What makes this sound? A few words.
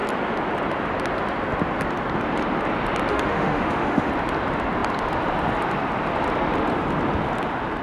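jet engine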